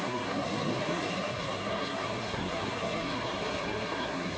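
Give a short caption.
Kubota M6040SU tractor's diesel engine running steadily under load as it drags a rotary tiller through deep mud.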